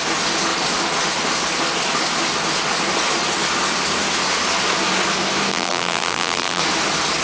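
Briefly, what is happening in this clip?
A loud, steady machine noise, a hiss with a faint hum, running unchanged throughout.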